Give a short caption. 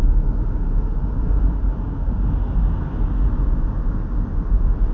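Car driving on a city street, heard from inside the cabin: a steady low rumble of road and engine noise.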